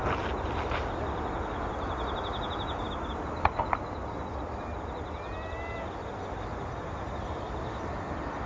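Twin-engine jet airliner at takeoff thrust, its engine roar steady and slowly fading as it rolls away and lifts off. Birds chirp over it, with a fast ticking trill early on and three sharp clicks about three and a half seconds in.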